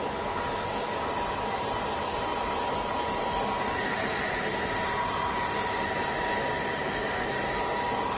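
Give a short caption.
Handheld hair dryer running steadily.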